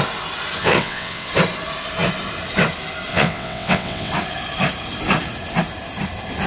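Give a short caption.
GWR 2-8-0 heavy freight steam locomotive pulling away with a train of mineral wagons.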